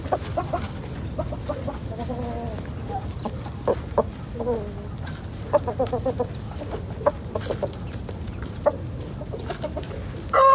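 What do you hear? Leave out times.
Chickens clucking softly on and off.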